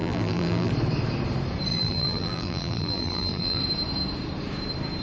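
A high, steady mechanical squeal sets in about one and a half seconds in and holds for some three seconds, over a steady low rumble.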